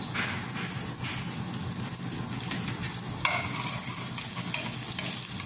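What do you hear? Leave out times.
Sliced garlic, onion and ginger sizzling in hot oil in a frying pan, stirred with a wooden spatula that scrapes and taps against the pan.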